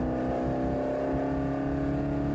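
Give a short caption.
Corvette C5's 5.7-litre V8 heard from inside the cabin on a racetrack lap.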